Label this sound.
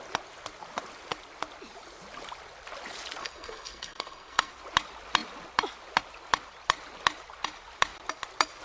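striking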